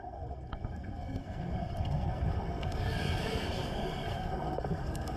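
Underwater ambience: a steady low rumble of water, with a few sharp clicks at about a half and four and a half seconds in.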